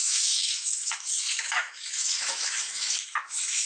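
Diced bottle gourd sizzling in hot oil and masala in a pan while a spatula stirs and turns the pieces. The sizzle rises and falls in waves with each stir, with a few sharp scrapes or taps of the spatula on the pan.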